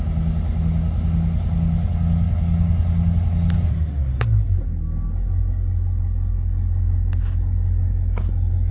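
Diesel-pusher motorhome engine idling, heard from the driver's seat. A rhythmic pulse of about two beats a second stops about halfway through, leaving a steady low hum. A few sharp clicks of dash buttons come near the end.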